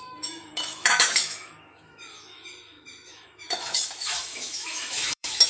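Steel kitchen bowls and utensils clinking and scraping in two bouts, a short one about half a second in and a longer one from about three and a half seconds in.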